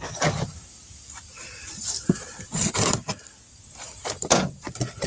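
Packing tape on a cardboard box being slit with a knife blade, a series of short irregular scrapes and rips along with the rustle of the cardboard being handled.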